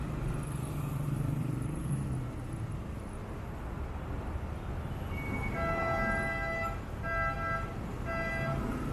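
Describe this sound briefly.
Heavy, slow-moving city traffic heard from a motorcycle: a low engine hum and road noise.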